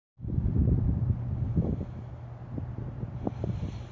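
Low wind rumble on the microphone, starting about half a second in, with a few faint knocks.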